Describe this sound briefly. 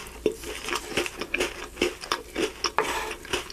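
Close-miked eating of chocolate ice cream.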